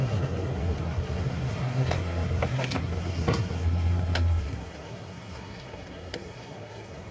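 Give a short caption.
Towboat's outboard engines throttled up, a loud, steady low rumble under load while maneuvering the boat it is towing.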